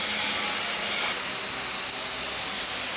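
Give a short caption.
Steady hissing noise of a robotic arc welder laying a weld, with a low steady hum underneath.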